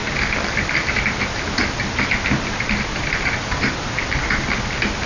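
Typing on a computer keyboard: a run of quick, irregular key clicks over a steady hiss.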